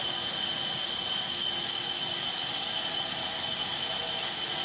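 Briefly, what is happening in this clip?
Large vertical sawmill band saw running steadily with a constant high whine, its blade cutting through a hardwood slab on the log carriage.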